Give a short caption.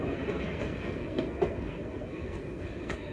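Running noise of a Class 101 diesel multiple unit heard from inside the carriage: a steady rumble of engine and wheels on rail.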